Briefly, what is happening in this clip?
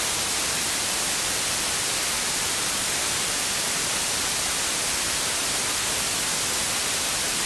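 Steady hiss of static (white noise) on the broadcast feed, which stands in for the courtroom audio while the court is muted. It holds at one even level with no other sound in it.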